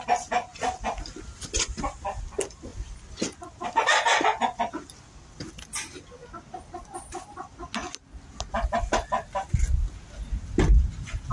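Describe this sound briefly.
Farmyard animal calls: chickens clucking.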